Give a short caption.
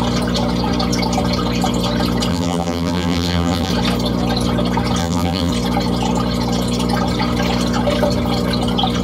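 Aquarium filter and aeration running: water trickles and bubbles steadily over the low, steady hum of the pump.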